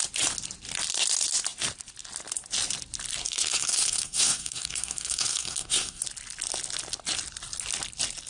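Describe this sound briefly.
Clear slime packed with clear beads being squeezed and stretched by hand, giving irregular crunchy crackling and popping in clusters with short pauses.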